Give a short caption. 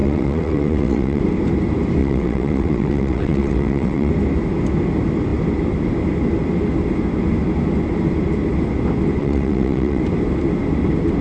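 Cabin noise of a Boeing 737-800 taxiing onto the runway: a steady low rumble from its CFM56-7B engines at taxi power, with a faint steady high whine above it.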